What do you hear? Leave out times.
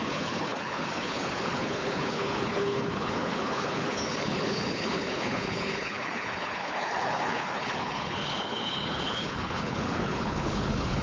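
Two freight trains of tank cars and hooded cars rolling past each other: a steady rumble and clatter of wheels on rail. Short high-pitched wheel squeals break through several times as cars take the curves and switches.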